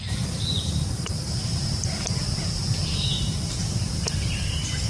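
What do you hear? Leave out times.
Forest ambience: birds chirping in short, repeated calls over a steady low rumble and a steady high hum, with a few sharp clicks.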